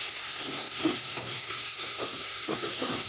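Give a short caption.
Shallots, green chillies and curry leaves sizzling in hot oil in a stainless steel pot.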